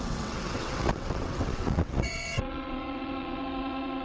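Motorcycle riding noise of engine and wind, then about two seconds in a short horn toot followed by a long, steady horn blast, a warning at a car cutting into the lane ahead.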